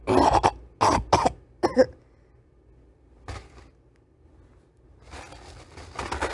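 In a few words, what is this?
cough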